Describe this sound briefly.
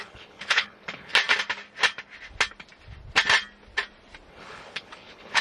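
Folding aluminium camp table being put together: its slatted roll-up top and metal legs clatter and click against each other in many irregular sharp knocks.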